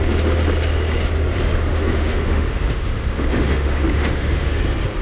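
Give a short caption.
Small motor scooter under way on a street: its engine runs steadily over road noise, with a strong low rumble.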